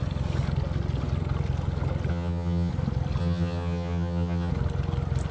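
Fishing boat's engine running steadily at trolling speed, a constant low hum, with water washing against the hull.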